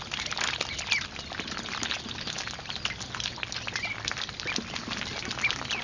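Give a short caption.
Ducklings dabbling with their bills in muddy shallow water: a steady run of quick wet clicks and splashes, with short high calls now and then.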